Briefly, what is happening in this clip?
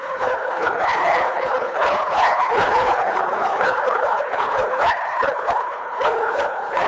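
A pack of dogs barking together, many voices overlapping into a loud, nearly unbroken din.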